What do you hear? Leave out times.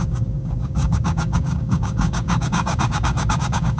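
Yellow coloured pencil shading on paper: fast back-and-forth scratching strokes in long stretches, with a few short pauses between them.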